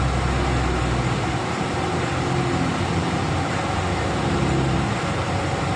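Car driving along a road, heard from inside the cabin: a steady mix of engine and road noise, with a heavier low rumble for about the first second.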